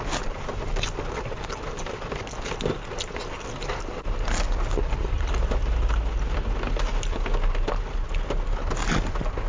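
Close-up eating sounds: chewing, with a plastic spoon clicking and scraping in a foam takeout box, over rain pattering on a car. A low rumble comes in about three and a half seconds in.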